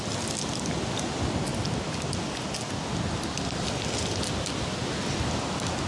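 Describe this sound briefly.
Wind buffeting the microphone with rain, making a steady heavy low noise, with scattered sharp ticks throughout.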